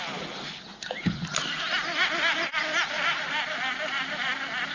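Insects chirring steadily in a swamp, with one sharp click about one and a half seconds in.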